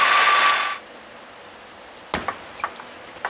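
Table tennis ball being struck by paddles and bouncing on the table: a quick run of sharp clicks starting a little past two seconds in, the opening shots of a rally.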